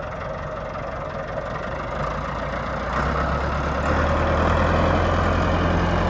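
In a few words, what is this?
tractor engine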